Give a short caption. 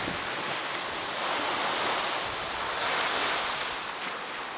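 Small Pacific waves breaking at the shore and washing up a sandy beach, a steady surf hiss that swells in several surges.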